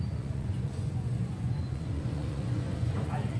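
Steady low rumble of busy street background noise, with a voice starting near the end.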